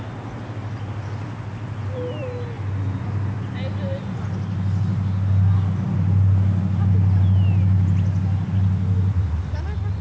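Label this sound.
motor hum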